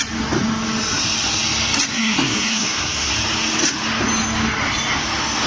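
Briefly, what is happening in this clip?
Four-station CNC pipe punching machine running.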